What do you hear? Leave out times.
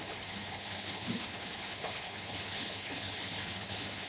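Aubergine, onion and green chilli frying in a metal wok, sizzling steadily, while a metal spoon scrapes and stirs against the pan in spells.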